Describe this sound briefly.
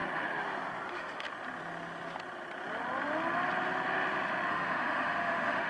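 New Holland 8560 tractor's six-cylinder diesel engine running under load while pulling a reversible plough.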